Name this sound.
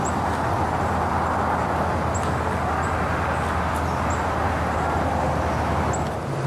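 engine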